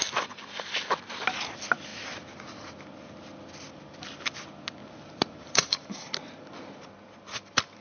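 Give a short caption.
Scattered sharp metal clicks, taps and short scrapes as the worn ball joint of an old anti-roll bar link is taken apart by hand on a concrete floor.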